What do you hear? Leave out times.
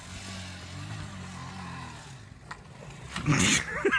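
A 200cc ATV engine running steadily at low revs.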